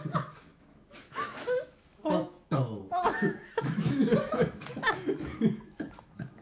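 People laughing hard, a woman laughing in repeated bursts with a few stray spoken sounds mixed in.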